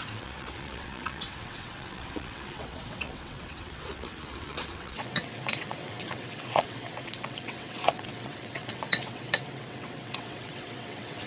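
Light clinks of chopsticks and wooden skewers against ceramic bowls and plates, a handful of short sharp taps in the second half over faint room tone.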